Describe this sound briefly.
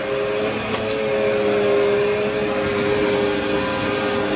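Vacmaster upright bagless vacuum cleaner running steadily over carpet, its motor holding a steady hum.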